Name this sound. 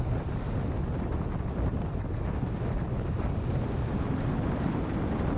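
motorcycle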